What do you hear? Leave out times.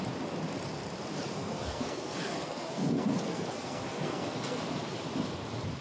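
Wind rumbling on the microphone over surf washing against jetty rocks.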